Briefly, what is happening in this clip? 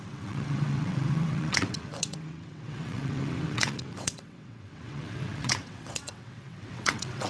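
Irregular sharp clicks and taps of tools and handling on a mixer's circuit board during desoldering work, over a low, uneven background rumble.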